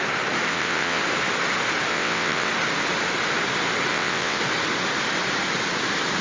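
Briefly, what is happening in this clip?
Rain-fed waterfall pouring off a tall rock ledge: a steady rush of water splashing onto the rocks and pool below.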